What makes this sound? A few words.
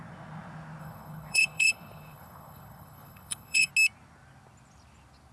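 drone controller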